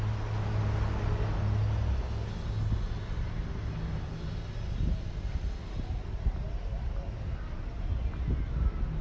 Cl., Bello, Antioquia, Colombia - Ambiente Autopista
Información Geoespacial
(latitud: 6.333717, longitud: -75.558393)
Autopista, Bello. Antioquia
Descripción
Sonido Tónico: Carros pasando
Señal Sonora: Motor arrancando
Micrófono dinámico (celular)
Altura: 1 metro
Duración: 3:01
Luis Miguel Henao
Daniel Zuluaga
28 October 2021